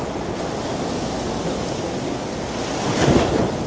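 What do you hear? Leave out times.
Large ship's wake waves rushing and splashing against a riverbank.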